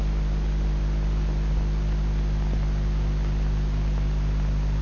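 Steady electrical mains hum with a faint hiss underneath, the background noise of an old film soundtrack; no other sound.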